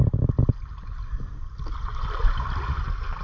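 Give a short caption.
Sea water sloshing and gurgling, with several louder splashes.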